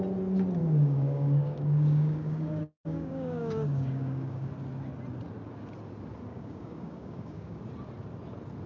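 A car engine on the street, running hard under acceleration with its note stepping in pitch. After a brief cut about two and a half seconds in, a falling engine note fades into steady traffic noise.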